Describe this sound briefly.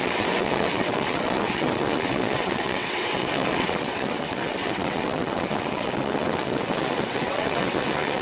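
Passenger carriage of a steam-hauled heritage train running on the track as it pulls out of a station: a steady rumble and rattle of wheels on rail and carriage body, heard through an open carriage window.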